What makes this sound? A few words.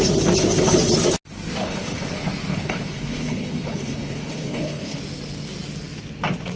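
excavator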